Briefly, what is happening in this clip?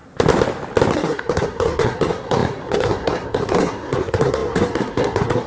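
Fireworks.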